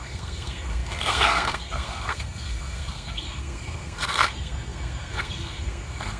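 Steady rumble of wind on the microphone, with two short bursts about a second and a half and four seconds in: a small knife cutting into a banana pseudostem.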